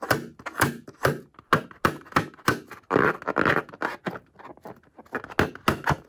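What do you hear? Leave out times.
Fingernails tapping on a taut filled rubber balloon.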